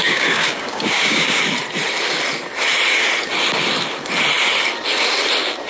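Wind buffeting a phone's microphone, a rough rushing noise that swells and drops every second or so.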